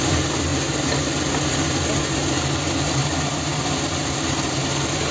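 Steady hum of an induction hob running under a chicken curry simmering in a stainless steel wok.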